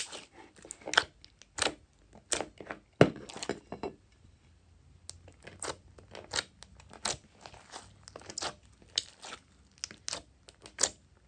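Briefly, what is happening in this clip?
Glossy slime being squeezed, kneaded and stretched by hand, giving a rapid, irregular run of sticky clicks and pops with short quieter gaps.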